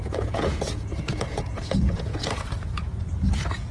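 Plastic case of a Bushnell Trophy Cam HD Aggressor trail camera being handled as its side latch is undone and the front swung open: several sharp, separate clicks and knocks of hard plastic.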